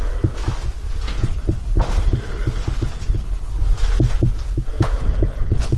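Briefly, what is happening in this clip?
Footsteps on a concrete floor.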